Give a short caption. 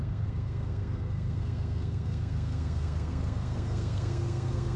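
Heavy diesel trucks idling at a level crossing with a steady low rumble.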